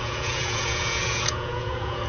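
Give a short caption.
Power driver spinning out the T40 Torx fasteners from the face of a CP4 high-pressure fuel pump, in three short runs.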